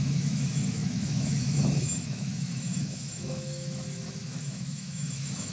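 Steady jet-aircraft noise on an airport tarmac, a low rumble with a thin high whine above it, from a parked jet airliner (Air Force One).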